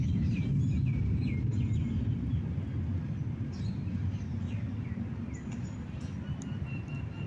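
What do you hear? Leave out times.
Small birds chirping.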